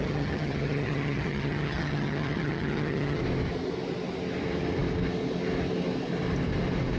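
Steady mechanical hum of a running machine: several low tones over a rumble, unchanging throughout.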